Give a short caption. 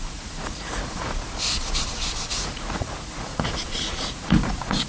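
Chalk writing on a blackboard, faint: short scratchy strokes with a few sharp taps of the chalk.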